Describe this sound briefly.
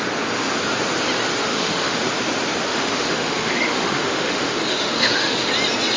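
Steady rush of surf breaking along the beach, with a few faint, short high calls over it.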